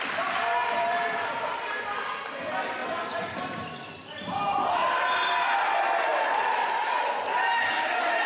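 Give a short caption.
Basketball bouncing on a hardwood gym floor during play, with many short knocks throughout, under spectators' voices echoing in the gym.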